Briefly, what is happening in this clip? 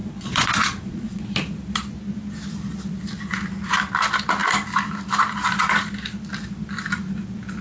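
Plastic toy walkie-talkie being handled, with scattered clicks and scrapes of its casing and battery cover.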